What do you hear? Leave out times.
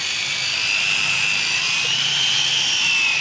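Electric rotary car polisher with a foam pad running against a car bumper with polishing compound, rubbing off paint left there by another car in a light scrape.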